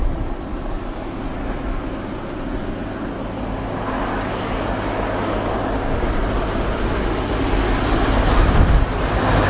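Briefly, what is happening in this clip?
VIA Rail passenger train led by an F40PH-2 diesel locomotive passing.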